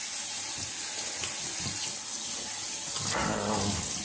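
Kitchen faucet spraying water steadily onto rice in a fine-mesh strainer over a stainless steel sink, rinsing the rice. A short louder sound with a pitch joins briefly about three seconds in.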